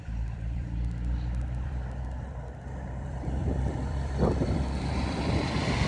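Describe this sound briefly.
Scania V8 diesel rigid truck running steadily as it pulls round a roundabout, growing louder as it approaches and passes close by, with tyre and road noise swelling as it goes past.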